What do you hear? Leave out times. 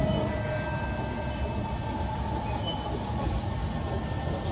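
Kawasaki C151 metro train running between stations, heard from inside the car.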